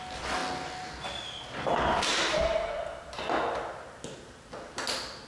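A house door being shut: a loud slam about one and a half seconds in, followed by a few lighter knocks and thuds.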